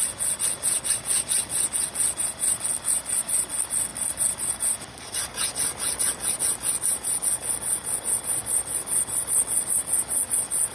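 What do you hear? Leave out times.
Hand file rasping back and forth over the steel head of a claw hammer clamped in a vise, in a steady rhythm of even strokes.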